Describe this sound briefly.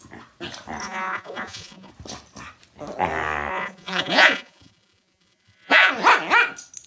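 Two dogs play-fighting, growling and grumbling at each other in short pitched bursts.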